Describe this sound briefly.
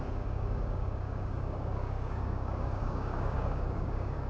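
Motorcycle running steadily at riding speed, a low engine hum under road noise, with city traffic around it.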